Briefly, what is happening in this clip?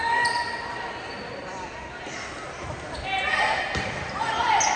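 Indoor volleyball rally on a hardwood gym floor.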